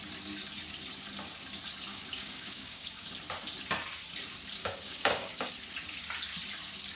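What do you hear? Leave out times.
Kitchen tap running into a stainless steel sink while dishes are rinsed under it, with a few sharp clinks of crockery.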